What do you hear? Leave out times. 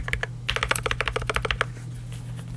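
Typing on a TY87 (PCL87) tenkeyless mechanical keyboard with lubed, filmed Gateron Pro Milky Yellow switches on an aluminium plate.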